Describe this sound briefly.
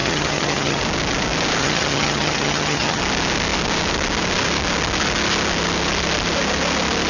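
Go-kart engine running at race pace, loud and close to the onboard microphone. Its pitch wavers up and down as the kart accelerates and lifts through the corners, over a constant rushing noise.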